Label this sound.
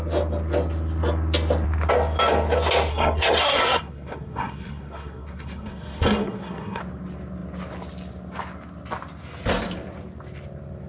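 log handling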